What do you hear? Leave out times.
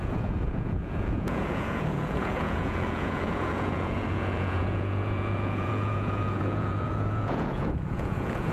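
Motor scooter engine running on the move in traffic, a steady low hum under the rush of wind and road noise on the camera's microphone.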